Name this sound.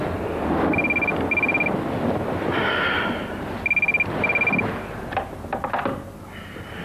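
telephone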